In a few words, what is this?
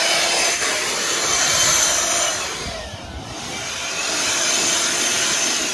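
blower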